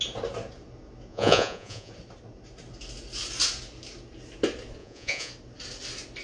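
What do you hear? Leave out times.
Kitchen clatter of dishes, pots and utensils being handled.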